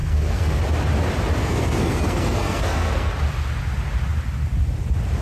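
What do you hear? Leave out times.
Small waves breaking and washing up a pebble beach.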